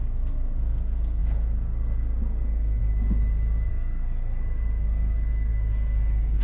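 Steady low rumble of the Snobear tracked ice-fishing vehicle's engine running, heard inside its cabin, with a faint steady high whine and a few light clicks.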